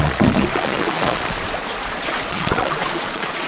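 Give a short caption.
Fast brook water rushing and lapping around an open canoe's hull as it runs downstream.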